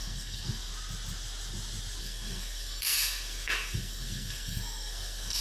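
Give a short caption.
Wooden xiangqi pieces clacking sharply against the cardboard board and against each other as they are moved and captured.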